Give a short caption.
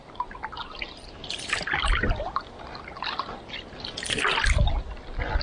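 Wooden canoe paddle strokes in lake water.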